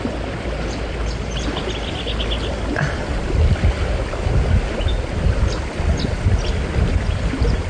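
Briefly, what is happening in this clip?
Outdoor ambience: a low, uneven rumble on the phone's microphone that swells and fades.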